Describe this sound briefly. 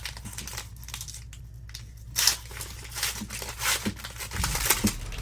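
Foil wrapper of a Panini Spectra football card pack crinkling and tearing as it is handled and ripped open. The sound is faint and scattered.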